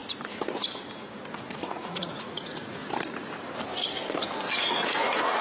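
Tennis rally on a hard court: sharp racket strikes on the ball every second or so, with shoe squeaks between them. About four and a half seconds in, crowd cheering swells loudly as the point is won.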